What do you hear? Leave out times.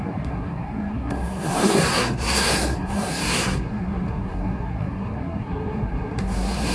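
A handheld car snow brush and scraper is swept over the car to clear snow, in rough brushing strokes.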